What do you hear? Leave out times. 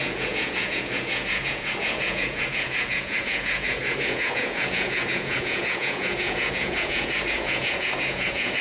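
Two Minitrix N-scale steam locomotives in double traction, a BR 45 and a BR 44, running with a goods train: the small electric motors and gears whirr with a fast, even ticking.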